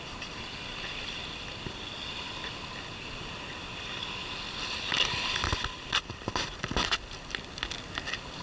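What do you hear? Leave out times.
Steady hiss of small waves washing in shallow water at the shoreline.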